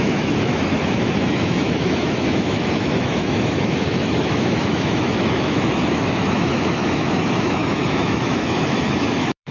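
Muddy mountain river in flash flood, a steady loud roar of churning, rushing water. It breaks off abruptly near the end.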